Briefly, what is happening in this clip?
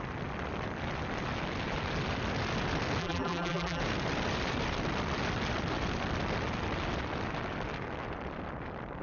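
1992 Kawasaki Zephyr 550's air-cooled inline-four running while under way, mixed with wind rushing over the microphone.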